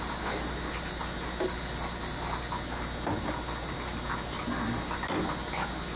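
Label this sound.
paintbrush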